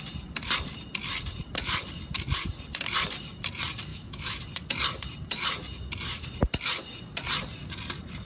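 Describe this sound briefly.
Coffee beans crackling as they roast in a cast-iron pot.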